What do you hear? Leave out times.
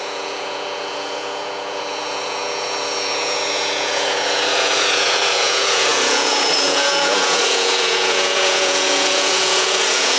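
Align T-Rex 600 flybarless radio-controlled helicopter flying past.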